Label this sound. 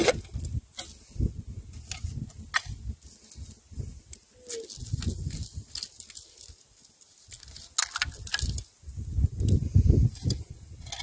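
water pouring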